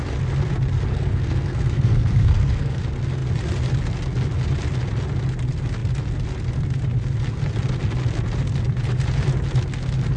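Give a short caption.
Heavy rain pelting a car's roof and windshield, heard from inside the cabin over a steady low rumble from the car.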